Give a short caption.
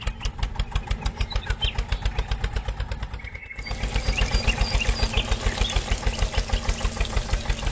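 Mini toy tractor running and driving a homemade juicer by a rubber-band belt: a steady, engine-like sound with a rapid, even pulse.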